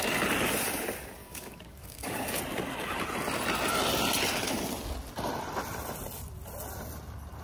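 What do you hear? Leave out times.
ZP1007 RC crawler driving over gravel, dirt and dry leaves, its tyres and chassis crunching and rattling over the stones. The sound comes in several surges with brief pauses as it drives, stops and drives again.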